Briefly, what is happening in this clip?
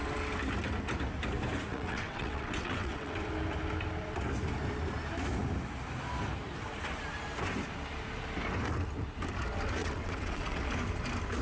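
Diesel engine of a Peterbilt automated side-loader garbage truck running while its hydraulic arm lifts and dumps a wheeled trash cart, with repeated knocks and bangs of the cart.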